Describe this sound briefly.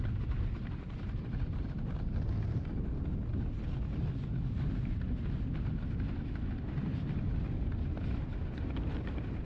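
German Luge 115 sled running downhill, its runners rumbling and scraping over packed snow, with wind rushing over the microphone.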